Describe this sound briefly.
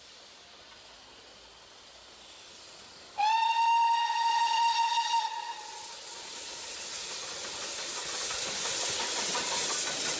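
Steam hissing from GWR Castle-class locomotive 5029 Nunney Castle.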